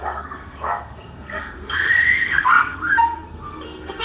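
Small dog yipping and whining: several short high-pitched cries, with a longer wavering whine about two seconds in. It is heard as playback from a home video through laptop speakers.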